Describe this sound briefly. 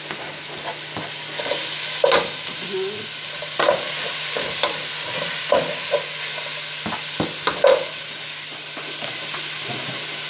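Chopped red onion sizzling in a pot on the stove, a steady hiss.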